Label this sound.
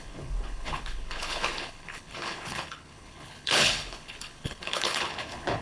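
staple gun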